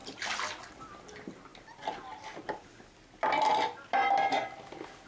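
Stainless steel feeding bowls clanking twice in quick succession about three and a half seconds in, each clank followed by a short metallic ring, with a softer scrape near the start.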